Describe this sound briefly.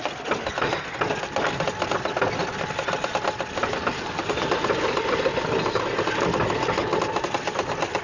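A 20-year-old battery-powered electric golf cart driving.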